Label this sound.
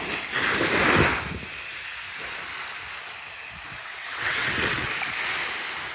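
waves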